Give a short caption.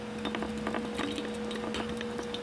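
Scattered small metallic clicks and taps of a screwdriver working screws into the aluminium heat-sink chassis of a Bose Lifestyle 28 amplifier module, over a steady faint hum.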